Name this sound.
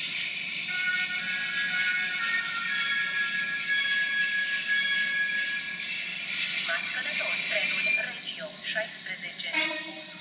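train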